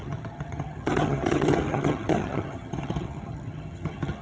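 Fireworks display: aerial shells bursting in a rapid, uneven series of sharp bangs, thickest from about one to two and a half seconds in.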